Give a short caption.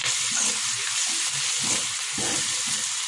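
Vegetables sizzling in hot oil in a wok while a spatula stirs and tosses them, with frequent short clacks and scrapes against the pan.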